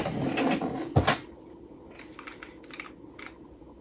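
Handling of a cable and small plastic gear on a desk: a scraping rustle for just over a second with a sharp knock near its end, then faint scattered clicks.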